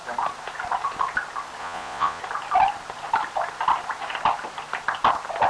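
A dog moving about: a run of light, irregular taps and scuffs from its paws, with a few sharper knocks about two and a half and five seconds in.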